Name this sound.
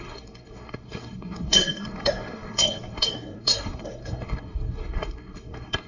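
bell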